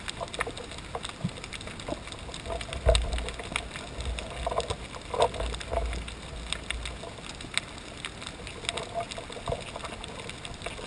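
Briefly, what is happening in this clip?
Muffled underwater ambience heard through a camera's waterproof housing during a freedive over a reef: scattered sharp clicks and crackles.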